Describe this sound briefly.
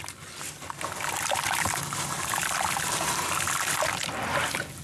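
Hands sloshing through muddy water in a tub and crumbling water-soaked red dirt blocks, with wet splashing and gritty crumbling in repeated bursts and short pauses.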